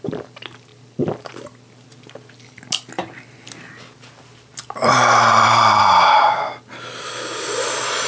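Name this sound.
person drinking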